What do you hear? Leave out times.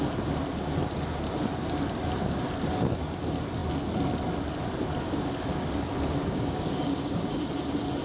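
Steady wind rushing over a bike-mounted Garmin VIRB action camera's microphone while cycling at about 30–37 km/h, mixed with road noise from the moving bikes.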